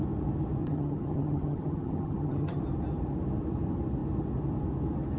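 Steady low roar of an airliner cabin in flight: engine and airflow noise, unchanging in level.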